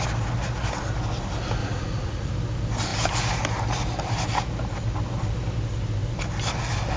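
Fingers rubbing and scuffing against a small cardboard box as it is turned over in the hands: faint, scattered scratchy rustles, over a steady low hum.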